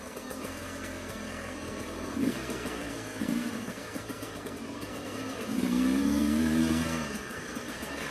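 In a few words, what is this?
motorcycle engine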